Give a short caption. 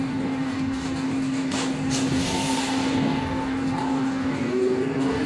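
Thalys TGV power car humming close by, with a steady electrical whine over the machinery noise.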